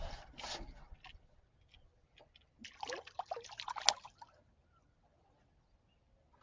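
Water splashing and dripping as a hooked fish is brought up at the surface, in two short bouts a few seconds apart.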